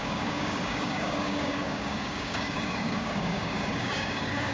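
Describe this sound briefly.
A long passenger train's stainless-steel coaches rolling past, a steady noise of steel wheels running on the rails.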